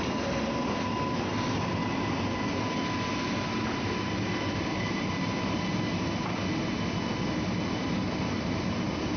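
Metro train running, heard from inside the passenger car: a steady rumble with a faint, steady high whine and a brief click about six and a half seconds in.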